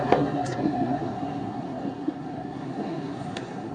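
Optical comparator's work stage being traversed to bring the crosshairs onto the part's edge: a steady mechanical rumble with a hum, loudest at first and fading over a few seconds, with a few light clicks.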